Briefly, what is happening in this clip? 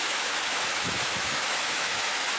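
Waterfall pouring steadily into a rock pool: a constant, even rush of falling water.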